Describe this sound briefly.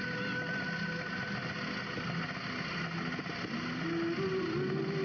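Vintage motorcycle engines running.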